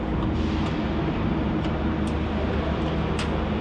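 Steady drone of industrial machinery with a low hum, and a couple of light knocks in the second half.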